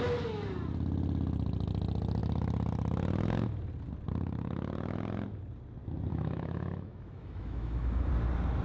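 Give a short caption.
Motorcycle engines accelerating away along a street, revving up and falling in pitch as they pass, with the sound breaking off abruptly a few times as one short clip cuts to the next.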